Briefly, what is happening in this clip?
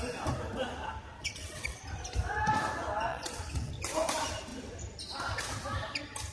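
Badminton rackets striking a shuttlecock during doubles rallies: sharp, irregular cracks that echo in a large hall, with voices of players in the background.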